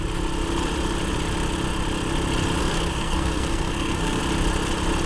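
1986 Honda XL 125's single-cylinder four-stroke engine running at a steady pace while the bike is ridden over corrugated gravel road, under a steady rush of wind and road noise.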